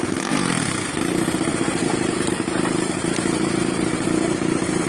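Racing ATV (quad) engines running steadily with a rapid, rough pulse. About half a second in, one engine gets louder and its note falls over about a second, as a quad goes by.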